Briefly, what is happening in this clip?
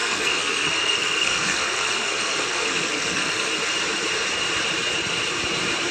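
Lockheed Martin F-35B's F135 jet engine running with its lift fan engaged, in short-takeoff/vertical-landing mode.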